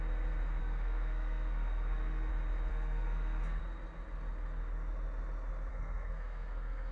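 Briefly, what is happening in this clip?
Engine of a crane service truck running steadily at idle.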